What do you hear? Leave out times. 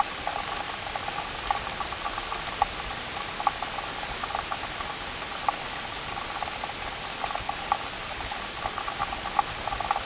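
Underwater sound of a shallow stream over gravel: a steady rush of current with many small, irregular clicks and ticks.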